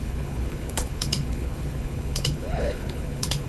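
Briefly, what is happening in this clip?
Computer mouse button clicking: about eight faint, sharp clicks at uneven intervals, a few in quick pairs, over a low steady background hum.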